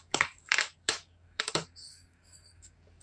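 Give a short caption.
Plastic containers being handled on a worktop: a run of sharp, separate clicks and knocks.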